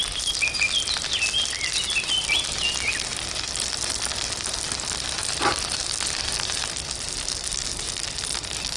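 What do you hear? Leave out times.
Steak frying in oil in a cast-iron pan: a steady, dense sizzle with fine crackling.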